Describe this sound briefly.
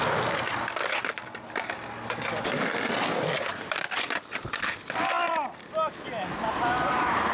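Skateboard wheels rolling over a concrete sidewalk, with several sharp clacks of the board during tricks.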